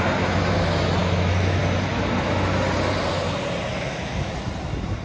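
East Midlands Railway Class 156 Super Sprinter diesel multiple unit passing close by: a steady low diesel engine hum over wheel-on-rail rumble and rushing air. The engine hum drops away a little under three and a half seconds in as the rear car goes by, and the sound eases off.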